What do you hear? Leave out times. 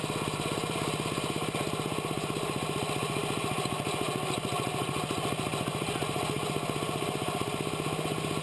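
Quarter midget race car's small single-cylinder engine running at a steady pitch, heard close up from the car's own cockpit.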